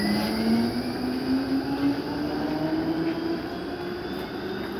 Soundscapes > Urban
Tram moving near station